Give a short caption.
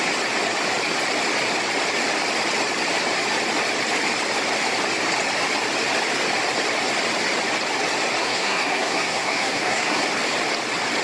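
Heavy rain pouring steadily, a dense, even hiss with no breaks.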